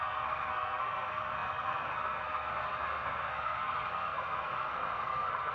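Model diesel locomotive's sound decoder playing a steady diesel engine sound through its small speaker as the train moves slowly, thin and without deep bass. A brief click comes just after the start.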